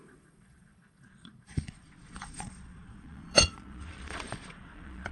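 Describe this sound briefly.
Knocks and handling noise.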